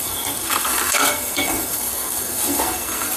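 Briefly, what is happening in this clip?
Ground spices and chopped onion frying in hot oil in a metal kadai: a steady sizzle, with a steel ladle stirring and scraping the pan.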